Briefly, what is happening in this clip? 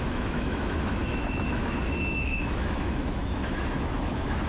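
Freight train cars rolling past at close range: a steady rumble with the clickety-clack of wheels over the rail joints.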